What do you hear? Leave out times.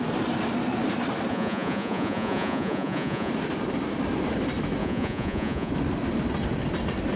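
Alco M420 diesel locomotive sounding its multi-tone air horn in three blasts for a grade crossing.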